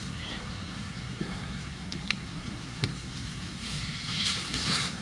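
A house fire burning, with a steady low rumble and a couple of sharp pops; faint distant voices in the background.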